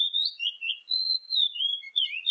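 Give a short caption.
Oriental magpie-robin singing: three loud, fast phrases of high notes that sweep down and up.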